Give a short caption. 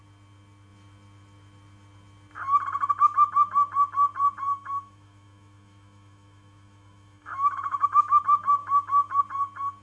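Zebra dove (perkutut) calling.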